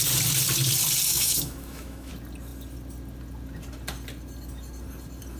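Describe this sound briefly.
Tap water running into a sink and over a Japanese natural sharpening stone, wetting it for sharpening.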